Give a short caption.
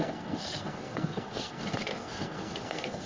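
Sewer inspection camera push cable being fed quickly into a PVC sewer line, with irregular clicks, knocks and scrapes as the cable and reel are handled.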